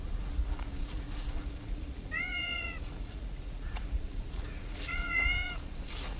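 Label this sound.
cat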